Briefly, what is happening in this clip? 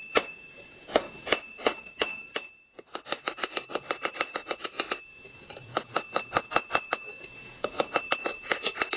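Electric blower forcing air into the forge fire.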